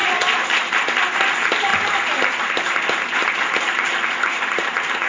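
Audience applauding steadily, with voices mixed in.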